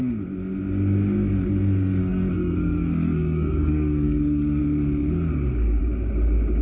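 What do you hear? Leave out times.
Motorcycle engine running steadily and fairly quietly at low speed.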